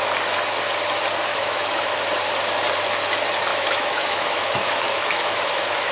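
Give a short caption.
Coconut-milk red curry with chicken and pickled bamboo shoots simmering in a pan on the stove: a steady bubbling hiss with a few small pops scattered through it.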